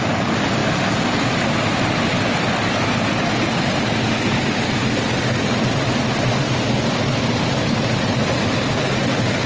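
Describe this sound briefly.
Water of a small waterfall rushing over boulders.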